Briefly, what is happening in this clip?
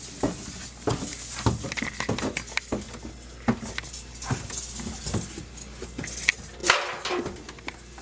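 Irregular footsteps and knocks as people walk through the house's rooms.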